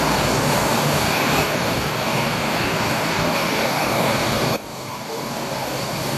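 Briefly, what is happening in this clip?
Steady rush of water pouring through a dam outlet into the river.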